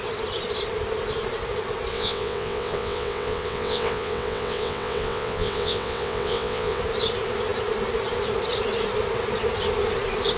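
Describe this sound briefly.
A swarming honeybee colony buzzing steadily, the dense hum of thousands of bees flying around and settling on a trap hive.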